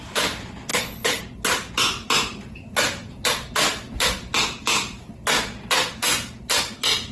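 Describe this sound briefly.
A chopstick tapping on a plastic water bottle.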